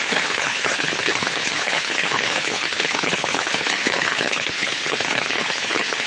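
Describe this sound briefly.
Heavy rain falling steadily on standing floodwater and a waterlogged dirt path, a dense, even patter of drops.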